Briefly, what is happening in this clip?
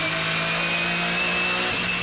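Porsche 911 GT3 Cup race car's flat-six engine, heard from inside the cockpit, driven hard on a lap.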